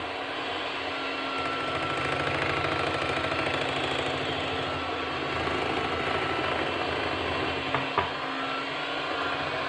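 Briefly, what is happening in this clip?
Sayota electric hand mixer beating melted chocolate into whipped cream: a steady motor whir with a whine.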